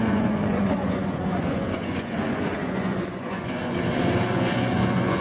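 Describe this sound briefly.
Engines of a pack of small open-wheel race cars running hard on track, several engine notes overlapping and rising and falling in pitch as they accelerate and shift.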